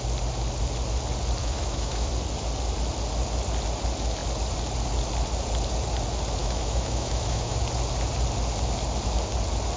Soundscapes > Nature
Epping Forest ambience, Essex - UK
Forrest ambiance recording from Epping Forrest, Essex, UK. 6/1/26